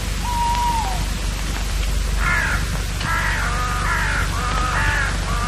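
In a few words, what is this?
animal calls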